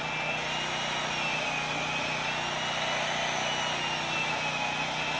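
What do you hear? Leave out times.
Handheld metal-cutting circular saw cutting through a steel beam, running steadily under load with a whine that wavers in pitch as the blade bites.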